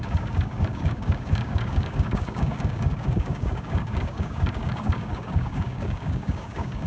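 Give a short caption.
Wooden motorboat under way: a steady low engine rumble mixed with wind buffeting the microphone as the boat moves, with no pause or change.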